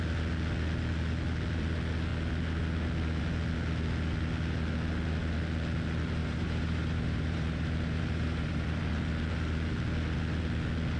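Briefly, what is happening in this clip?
Cessna 172's piston engine and propeller running steadily at climb power just after takeoff: a constant low hum of several steady tones with an even hiss above it.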